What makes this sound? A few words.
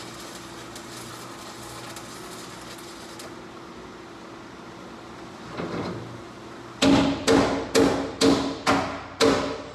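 hammer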